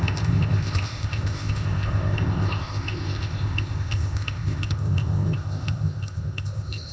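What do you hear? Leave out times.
Car driving in traffic, heard from inside the cabin: a steady low engine and road rumble.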